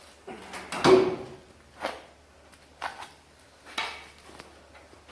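A knife slicing through the meat and joint of a hanging deer's front shoulder, in short strokes about once a second, the loudest about a second in.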